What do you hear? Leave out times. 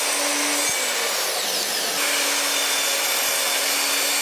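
Sliding mitre saw running and cutting through a timber skirting board to make a mitre cut.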